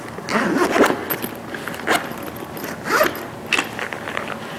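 Zipper of a fabric carrying bag being pulled open around the lid in a few short strokes, with a sharp click about three-quarters of the way through.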